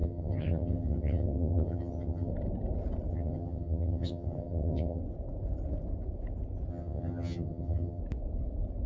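Scattered short bird chirps and calls from birds at a snowy feeder table, with a couple of sharp clicks, over a steady low outdoor rumble.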